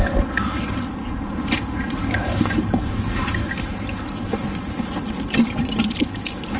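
Water dripping and trickling as a wet magnet-fishing rope is hauled up out of the water, with rustling and scattered light knocks.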